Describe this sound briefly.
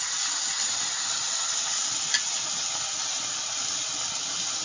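Freshly added chopped leafy greens sizzling in hot oil in a wok, a steady hiss that began as they hit the pan.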